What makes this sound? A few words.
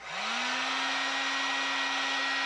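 heat gun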